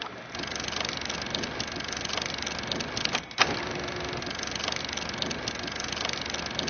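A steady, fast mechanical clicking rattle, starting about half a second in, with one sharper click about three and a half seconds in.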